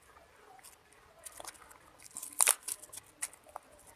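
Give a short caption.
Cling film being peeled and unrolled off a boiled chicken sausage by hand: faint, scattered crinkling and crackling of the plastic wrap, with a few sharper clicks.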